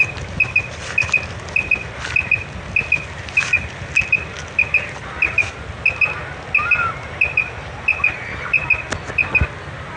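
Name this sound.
bird call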